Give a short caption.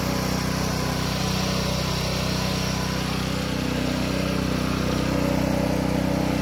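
Gas engine of an EDCO walk-behind wet concrete saw running steadily.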